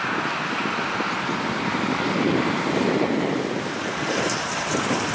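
Farm machinery engines running steadily in a silage field, with wind buffeting the microphone. A faint high crackle joins about two-thirds of the way in.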